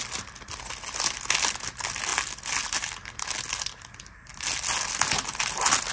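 Clear plastic packaging bag crinkling as hands open it and work a card of lace trim out of it, with a short lull about halfway through.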